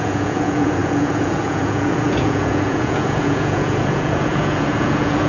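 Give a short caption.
Steady rushing of the fast-flowing, flooded Orange River, with a steady low hum running through it, growing gradually louder.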